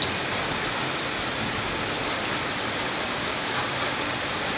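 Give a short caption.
Steady rain falling: a continuous hiss with many small drop ticks, growing slightly softer as it goes on.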